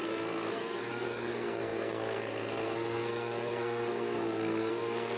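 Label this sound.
leaf blower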